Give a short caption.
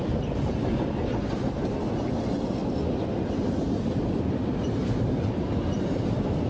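Double-stack intermodal container train rolling past close by: a steady loud rumble of the well cars with a regular clatter of steel wheels on the rails.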